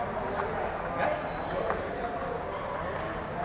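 Table tennis balls clicking off rubber bats and table tops in rallies, a string of sharp, irregular clicks over a hum of voices in a large hall.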